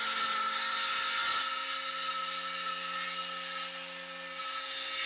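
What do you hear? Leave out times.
A vacuum cleaner used for dust extraction hums steadily.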